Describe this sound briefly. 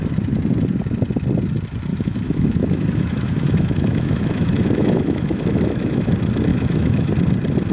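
Lakewood Model 900 10-inch desk fan running steadily: a continuous rush of moving air from its spinning blades.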